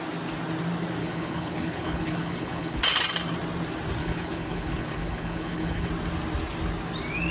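Gym weights clank once, sharp and metallic with a ringing tail, about three seconds in, over a steady low background hum. Near the end comes a low thud with a few short rising squeaks.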